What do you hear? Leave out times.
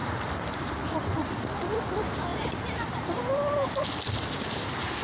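Hens clucking: several short calls scattered through.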